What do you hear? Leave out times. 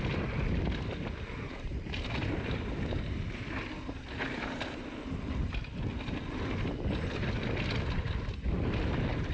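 Wind buffeting the camera microphone, with the mountain bike's tyres and frame clattering over a bumpy dirt trail at speed.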